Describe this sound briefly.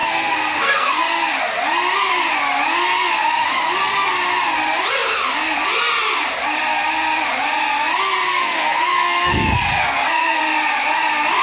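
Small FPV quadcopter's electric motors and propellers whining as it flies, the pitch constantly wavering up and down with the throttle; the drone is flying on broken propellers.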